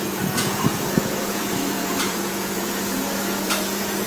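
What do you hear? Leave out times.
Steady electric hum of aquarium equipment over a constant hiss.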